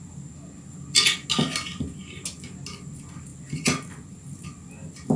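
Several sharp clinks and taps of a metal spoon and chicken pieces against a glass dish of beaten egg as the floured chicken is dipped.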